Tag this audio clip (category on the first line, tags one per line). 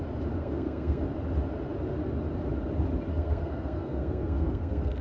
Sound effects > Vehicles
field-recording
Tampere
tram